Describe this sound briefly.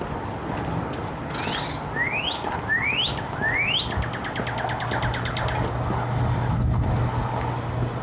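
A songbird singing faintly.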